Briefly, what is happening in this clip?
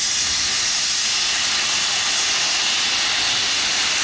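Two LMS Stanier Black 5 4-6-0 steam locomotives hissing loudly and steadily: steam from the safety valves and from the open cylinder drain cocks as they start away.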